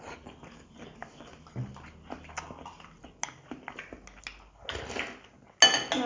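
Spoons and chopsticks tapping and scraping against ceramic bowls and plates while eating: a string of light, irregular clicks. Near the end, a short burst of voice.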